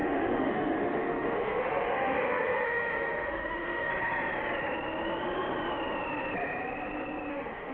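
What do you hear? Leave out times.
Howling storm wind.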